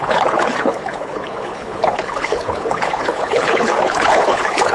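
Steady faint bubbling and trickling of water with a light crackle, the sound of air bubbles from the windmill aerator's diffuser breaking the dam's surface.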